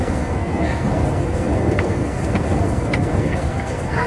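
Inside a MIA Mover people-mover car, a Mitsubishi Crystal Mover on rubber tyres, running along its elevated concrete guideway: a steady rumble of tyres and car body with a few light clicks and rattles. A low hum stops just after the start.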